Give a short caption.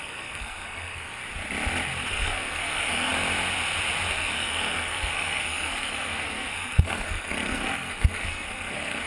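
Dirt bike engine running at speed over a rough dirt trail, heard from a helmet-mounted camera with wind buffeting the microphone and scattered sharp thuds from bumps.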